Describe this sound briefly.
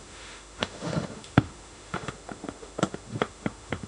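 About a dozen light, sharp clicks and taps of small metal parts being handled: a brass piston on its rod and a model steam-engine cylinder block are picked up and turned, and the piston is offered into the cylinder bore.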